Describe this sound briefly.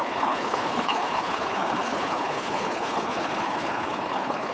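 City street traffic noise: vehicles passing close by, including a car and a scooter.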